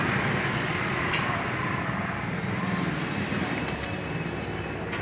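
Toyota Grand Avanza's 1.3-litre four-cylinder petrol engine idling steadily. There is one sharp click about 1.1 seconds in.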